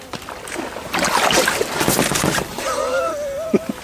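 Water splashing hard at the surface for about a second and a half: a snakehead striking a topwater frog lure.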